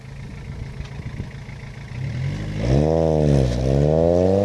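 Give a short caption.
Peugeot 106 1.5 diesel with a Sportex 3-inch back box driving past and accelerating away, the exhaust note loudest as it pulls off.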